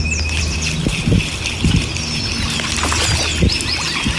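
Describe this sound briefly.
A hooked crappie splashing and thrashing at the lake surface as it is reeled in toward the boat: light water splashes and sloshing, with a few soft thumps. Birds chirp faintly and a low steady hum runs underneath.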